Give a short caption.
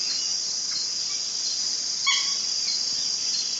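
A steady high insect chorus.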